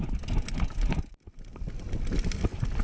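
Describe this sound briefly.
Mountain bike rattling over a rocky trail: a rapid, irregular run of knocks and clatters over a strong low rumble.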